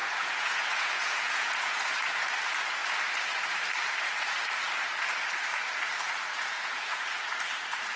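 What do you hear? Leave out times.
A large congregation applauding.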